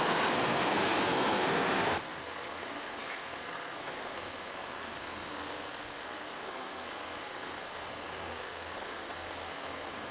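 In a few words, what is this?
river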